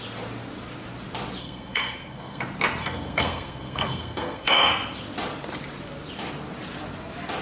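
Metal strut parts knocking and clicking by hand as the upper mount and bearing cup are set onto the compressed coil spring of a front strut: a string of sharp knocks, the loudest a little after halfway.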